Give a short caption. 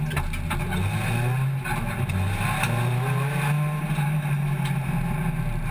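Hot hatch race car's engine running at low revs, heard from inside its stripped, caged cabin as it drives slowly.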